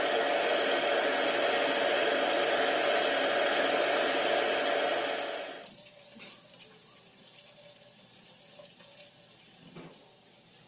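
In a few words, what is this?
electric mixer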